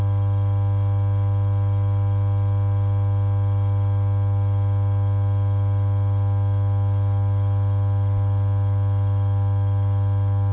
Varžupio g., Akademija, Lithuania - Electrical substation hum
Dual contact microphone recording of electrical substation hum, captured through metal beams.